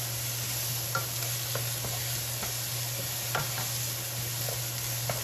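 Sliced bell peppers, onions and halved cherry tomatoes sizzling in olive oil in a frying pan, stirred with a wooden spatula that scrapes and taps against the pan a few times.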